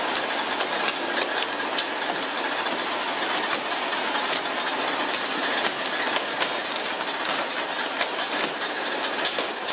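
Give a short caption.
Steady hissing splash of water jetted from a pole-and-line tuna boat's hull sprinklers onto the sea surface, with scattered sharp clicks and knocks throughout.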